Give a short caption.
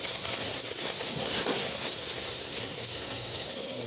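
Vacuum cleaner switched on.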